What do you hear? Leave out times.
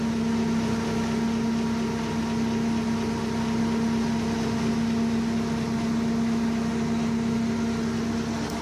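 Scania 113H truck running at a steady speed with its drive wheels turning on the rollers of a tachograph calibration bench. It makes a steady droning hum that does not rise or fall.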